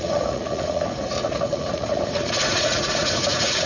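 Pressure canner with a 10-pound weighted regulator on its vent, hissing steam over a steady hum. The hiss swells about two and a half seconds in as the weight starts to lift and vent: the canner is coming up to 10 pounds of pressure.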